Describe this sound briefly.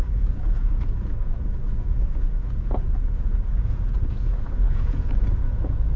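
Toyota Hilux driving over a dirt and gravel track, heard from inside the cab: a steady low rumble of engine and tyres, with a few sharp clicks.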